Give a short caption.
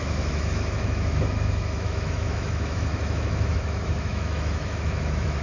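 Fishing boat's engine running steadily under way, a deep continuous rumble heard from inside the cabin, with the rush of wind and water over it.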